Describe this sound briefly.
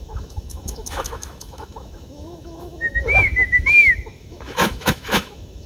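Chickens clucking around their coop.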